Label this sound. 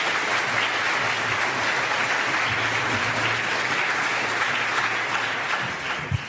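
applause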